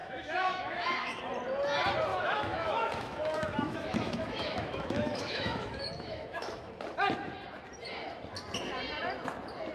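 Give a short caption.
Basketball bouncing on a hardwood gym floor during play, with a steady hubbub of players' and spectators' voices echoing in the gymnasium.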